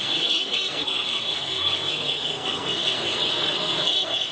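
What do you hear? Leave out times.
Several sport motorcycles running as they ride by in a group, their engine pitch rising and falling.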